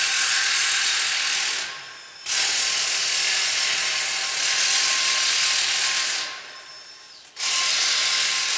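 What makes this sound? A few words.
impact wrench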